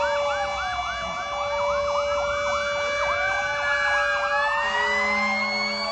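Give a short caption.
Fire truck sirens as the engines pull out.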